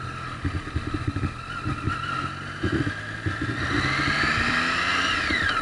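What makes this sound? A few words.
motorcycle engine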